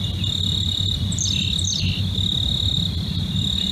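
Insects trilling in the marsh grass: a faint, high, steady buzz that breaks off briefly every second or so. Two quick falling chirps come about one and a half seconds in, over a low rumble.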